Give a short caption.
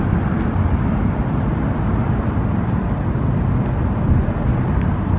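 Wind blowing in at an open doorway, a steady rushing rumble buffeting the microphone.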